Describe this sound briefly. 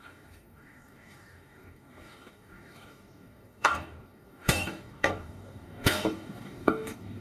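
Iron hoe blade clanking as it is knocked down onto its new wooden handle against a wooden block.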